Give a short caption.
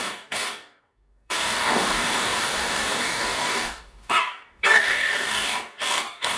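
Clamps and plywood panels handled with a string of knocks and clicks.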